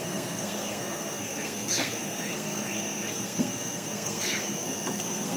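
Outdoor summer ambience: a steady high insect trill, with a bird giving short downward-sliding chirps, several in a row about half a second apart.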